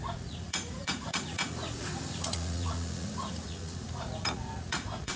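Hammer striking a punch against the front hub's axle nut, putting its lock back in place: about nine sharp metal taps, a quick run of four about a second in, one more midway, and four more near the end.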